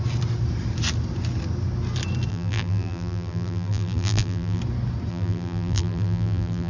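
A few sharp clicks and light ticks from a hand working at the top of a brake caliper, taking off a cover, over a steady low background hum.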